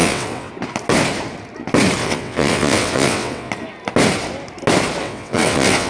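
Firework display: a steady volley of sharp bangs from bursting shells, about a dozen in the space of a few seconds, some coming in quick pairs, each trailing off in a short echo.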